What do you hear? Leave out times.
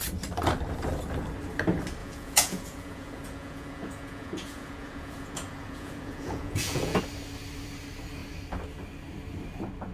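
Inside a JR 651 series electric train car standing at a station.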